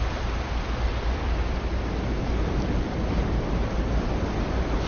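Sea surf washing onto a beach: a steady, even hiss with no distinct wave crashes.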